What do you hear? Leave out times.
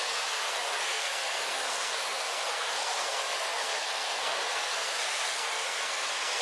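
PKP Intercity passenger train hauled by an EP07 electric locomotive passing at speed: a loud, steady rush of the coaches running over the rails.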